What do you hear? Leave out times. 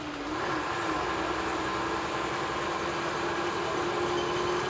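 Interior noise of a vintage single-deck bus under way: the engine and drivetrain run steadily under the rumble of the moving bus.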